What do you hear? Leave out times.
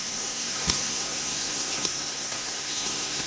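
Forest ambience.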